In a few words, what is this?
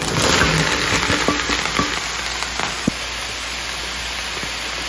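frying food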